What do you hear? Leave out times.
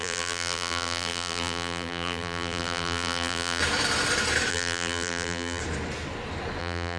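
Heavy truck heard from inside its cab, with a steady low engine rumble.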